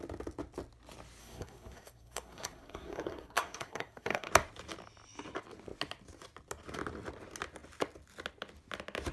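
Stiff cardboard box being pulled and pried open by hand: flaps rubbing and scraping, with irregular crackles and sharp snaps of the cardboard, the loudest snap about halfway through.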